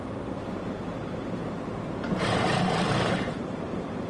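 Sewing machine running in one short burst of stitching, about two seconds in and lasting about a second, sewing a seam through the cotton and lace of a pant cuff. A steady low machine noise sits under it before and after.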